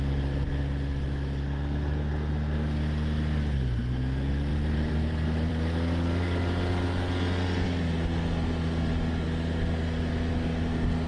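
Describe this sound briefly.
Quad bike (ATV) engine running steadily while riding.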